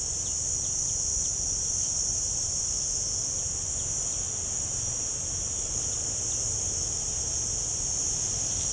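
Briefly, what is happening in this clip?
Insects calling in a steady, high-pitched buzzing chorus that never breaks.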